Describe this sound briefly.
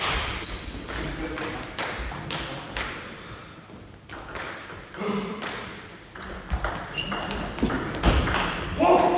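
A table tennis ball clicking off the bats and the table through serves and rallies in a large hall.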